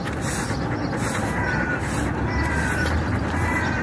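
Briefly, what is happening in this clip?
A push broom sweeping concrete in repeated short, scratchy strokes, over a steady low rumble.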